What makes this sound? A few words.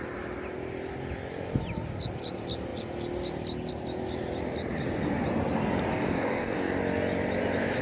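engine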